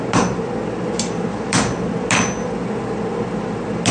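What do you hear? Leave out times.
Hand hammer striking a red-hot Damascus steel blade on the anvil, each blow with a short high ring.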